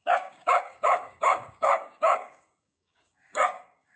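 Red Gultair dog barking: six barks in quick succession, then a pause and one more bark near the end.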